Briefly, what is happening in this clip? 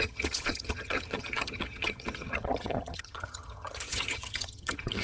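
Close-miked eating of a long breaded fried cheese stick: the crisp crust crunches under the bites and the stretchy melted cheese is chewed.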